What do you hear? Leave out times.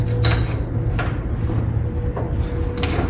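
Hand-lever metal shrinker working the edge of a sheet-metal piece to tighten its curve: a few light clicks and clacks from the jaws and lever.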